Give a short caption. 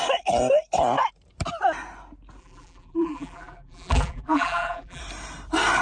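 A woman's uncontrollable coughing fit from something caught in her throat.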